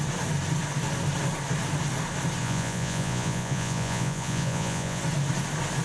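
Indoor bike trainer with a road bike's rear wheel spinning on its roller under steady pedalling, a constant whirring drone with a steady hiss over it.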